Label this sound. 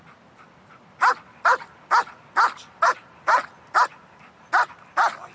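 dog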